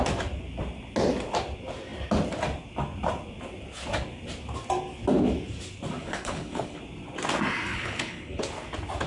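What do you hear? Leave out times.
A plastic tire lever and a tight tire bead knocking, clicking and scraping against a mountain-bike rim as the bead is levered and pushed over a Cush Core insert.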